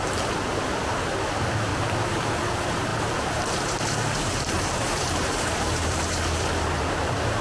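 Water running and splashing steadily through an upside-down waterfall fountain, with the hiss of the water growing brighter for a few seconds in the middle. A low steady hum runs underneath.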